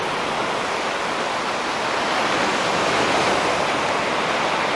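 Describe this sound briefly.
Sea surf washing ashore in a steady rushing hiss that swells and ebbs slowly.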